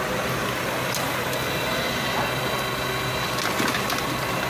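Gravel tipped from a radio-controlled CAT 993K wheel loader's bucket clattering into the bed of a radio-controlled CAT 797 dump truck, a short burst of rattling stones about three and a half seconds in, over steady hall background noise. A single sharp click about a second in.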